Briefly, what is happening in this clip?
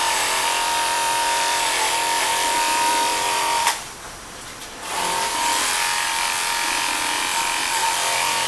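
Cordless electric dog clippers running with a steady high hum as they shave a cocker spaniel's throat and muzzle.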